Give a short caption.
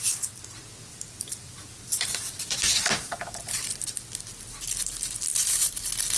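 Scissors snipping preserved flowers and the crisp rustle of dried petals and tulle being handled: scattered snips and rustles, with a few sharper clicks.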